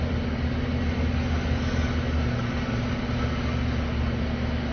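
Steady low mechanical hum of the shop's background machinery, with one constant droning tone and a low rumble beneath it and no distinct knocks or strokes.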